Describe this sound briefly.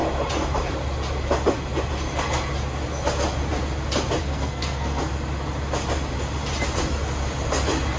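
Aizu Railway diesel railcar running along the line, its wheels clicking over the rail joints against a continuous rumble.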